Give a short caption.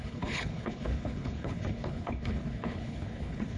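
Steel cleaver chopping braised pork and pork skin on a plastic cutting board.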